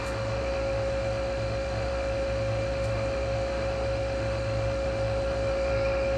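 TOS-Kuřim FNK 25A milling machine's table feed drive running the table lengthwise at feed speed, after a change of direction: a steady hum with one constant tone.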